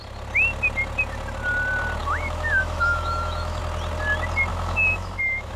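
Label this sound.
tractor engine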